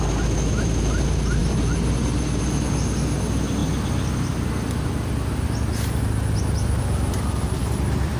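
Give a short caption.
Insects chirping in a steady, pulsing high buzz.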